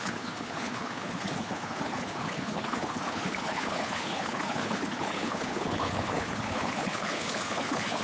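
Storm runoff rushing out of a road drainage pipe and running over rocks, a steady rush of water that grows gradually louder.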